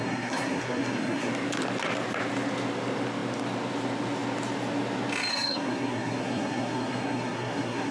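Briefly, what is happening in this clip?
Steady hum of the running radio equipment and its cooling fan.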